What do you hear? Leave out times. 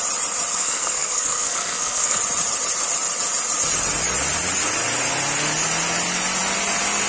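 Car engine idling under the bonnet.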